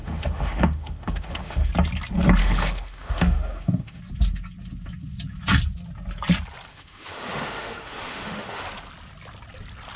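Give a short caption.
Water splashing and trickling as a woven bamboo fish trap is handled in shallow paddy-channel water and its catch tipped into a plastic jerrycan, with many short knocks and rustles from the trap.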